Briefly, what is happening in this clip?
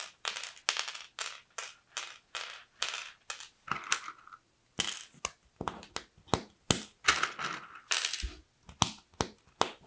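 Small black plastic LEGO chain links being snapped together one at a time into a chain.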